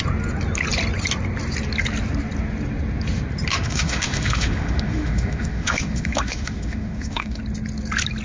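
Cut pomfret pieces being rubbed clean by hand in a metal bowl of water: irregular splashing, squelching and dripping, with the sharpest splashes about three and a half and five and a half seconds in.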